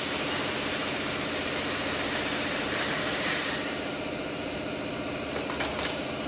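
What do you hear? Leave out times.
Four flame cutting torches on a CNC gantry cutting steel plate: a steady hiss of the flames and cutting jets over a machine hum.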